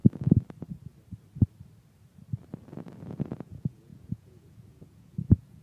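Irregular soft low thumps and clicks, a few a second and uneven in strength, with the strongest about half a second in and near the end.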